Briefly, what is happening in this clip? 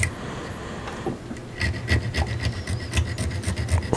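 Small flat hand file rasping across the metal lugs of a rotary switch, in quick back-and-forth strokes, filing the lugs down so the switch's metal back plate can be prised off.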